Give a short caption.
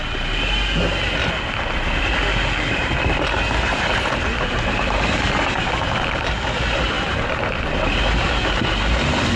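Jeep Wrangler engine running steadily under load as it crawls up a rock ledge, with tires grinding on rock.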